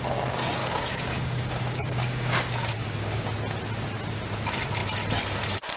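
Power steering fluid trickling and dripping from a loosened power steering pump, faint, with small clicks of handling on the part.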